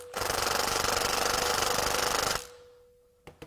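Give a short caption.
Milwaukee FUEL brushless cordless impact tool running the bolt of a valve spring compressor on an LS cylinder head. It gives two short bursts.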